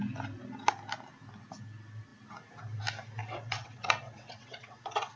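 Pages of a picture book being handled and turned: a scattered series of sharp clicks and taps, over a low steady hum.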